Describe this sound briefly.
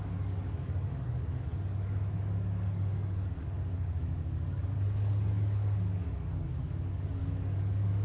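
Diesel engine and hydraulics of a heavy machine heard from inside its operator's cab, a steady low drone that swells and eases several times as the controls are worked.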